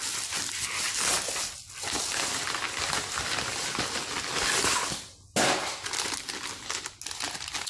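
A padded paper mailer being torn open and crumpled by hand, in irregular crackling bursts with a sharp burst about five seconds in, then the lighter crinkle of plastic zip-lock bags being handled near the end.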